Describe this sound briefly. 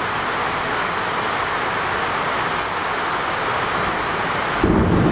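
Heavy rain pouring down onto a paved yard, a steady loud hiss.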